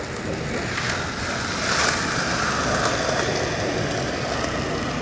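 Skateboard wheels rolling across a hard tennis-court surface: a steady rolling noise that grows a little louder about one and a half seconds in.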